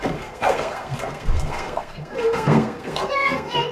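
Bathwater splashing and sloshing in irregular bursts as a small child moves about in the tub. Near the end the child gives a short, high-pitched vocal sound.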